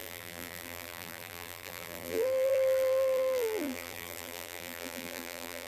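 Shallow stream flowing and trickling around a plank footbridge. About two and a half seconds in, a single held tone lasts about a second and a half, louder than the water, and slides down in pitch as it ends.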